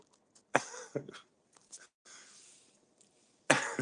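A man coughing twice, short and breathy, about a second in, then breaking into laughter near the end.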